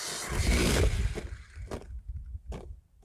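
Arrma Senton 3S BLX RC truck crashing on grass: a rough rush of noise lasting just over a second, then a few scattered knocks.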